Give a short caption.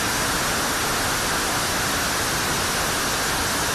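General Electric F110-GE-100 turbofan running on a test stand, a slightly rising turbine whine over the jet noise.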